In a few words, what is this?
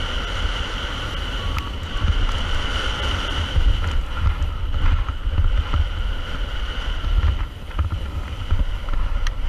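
wind noise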